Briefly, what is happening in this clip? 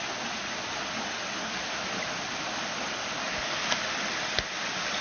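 Steady rushing of a rocky mountain river flowing between boulders.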